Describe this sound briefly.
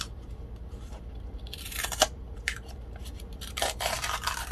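Plastic glitter jar being opened by hand.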